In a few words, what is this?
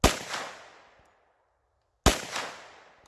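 pistol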